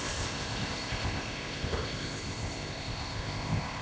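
Steam locomotive standing with a steady hiss of escaping steam.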